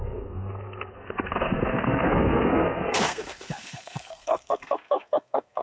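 A bucketful of water splashing down onto a wide wooden slab, a rushing splatter that grows louder and then cuts off suddenly about three seconds in. After that a person laughs in a quick run of short bursts.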